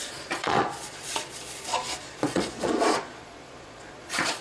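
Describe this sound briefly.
Two flat wooden ice-skate cutouts being handled and fitted together: about half a dozen sharp clacks as they knock against each other and the cutting mat, with light scraping between them.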